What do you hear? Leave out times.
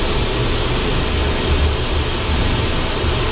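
Su-35 fighter jet engine noise, cut together from several shots, so the sound changes abruptly several times. First comes steady engine noise heard from the cockpit.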